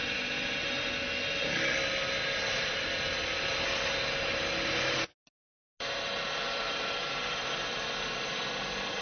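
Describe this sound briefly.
Automatic CNC wood-turning machine running: a loud, steady mechanical whine with several held tones over a high hiss.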